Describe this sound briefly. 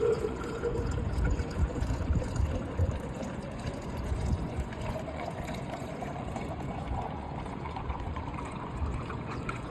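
Juice poured in a steady stream into a glass jug over ice cubes, splashing and gurgling, its pitch slowly rising as the jug fills.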